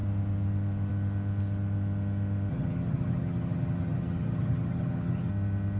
hum of electrical substation, Severodvinsk, Russia - hum of electrical substation
Hum of electrical substation.
Recorded on Zoom H4n.
Гул электроподстанции.
Arkhangelsk Oblast, Russia